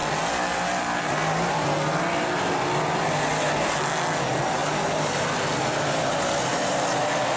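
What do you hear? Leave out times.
A pack of speedway race car engines running hard on a dirt oval, the engine notes rising and falling as the cars accelerate and lift through the turns.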